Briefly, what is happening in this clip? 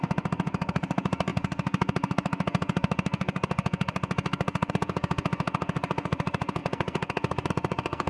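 Vintage tractor engine running under load with a rapid, even beat of firing strokes as it pulls a plough.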